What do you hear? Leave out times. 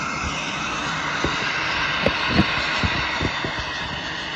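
Model passenger train running past on its track: a steady whirring rush that swells as the cars pass closest.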